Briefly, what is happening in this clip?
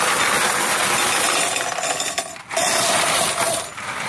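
A bucket of quarters and brass car-wash tokens being poured into a coin counter's hopper tray: a dense rush of clinking coins, in three pours with short breaks between.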